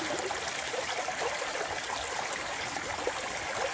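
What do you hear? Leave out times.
Shallow spring meltwater stream flowing over stones with a steady rush and trickle.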